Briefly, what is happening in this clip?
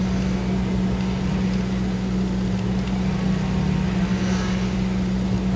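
A steady low hum with no change in level, and a few faint soft taps over it.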